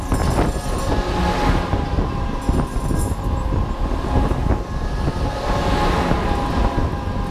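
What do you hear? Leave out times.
A HUSS Enterprise ride heard from inside a gondola as the wheel spins at full speed: a loud, steady mechanical rumble with a steady whine, and wind noise on the microphone.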